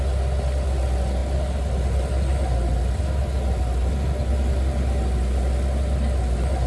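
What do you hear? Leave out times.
Bulldozer's diesel engine running steadily under load with a deep rumble.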